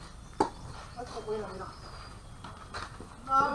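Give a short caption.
Tennis players' voices calling out across an outdoor court.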